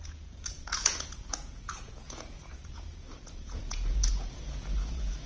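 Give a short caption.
Close-up eating sounds: crisp fried potato chips cracking as they are broken by hand and crunched while chewing.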